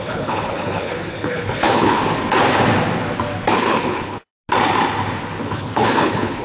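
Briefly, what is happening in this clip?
Tennis balls struck by rackets and bouncing on an indoor court during a baseline rally drill: a rapid, uneven series of sharp hits and bounces, each with a short echo from the hall.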